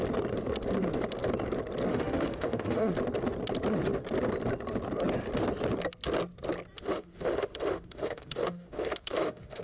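Wind rushing over the microphone of a camera carried by a running person. About five and a half seconds in it gives way to a regular thumping of running footfalls, about three a second.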